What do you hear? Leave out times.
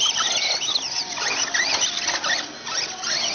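Several radio-controlled off-road cars racing around a dirt track, their motors whining high and swooping up and down in pitch as they speed up and slow down.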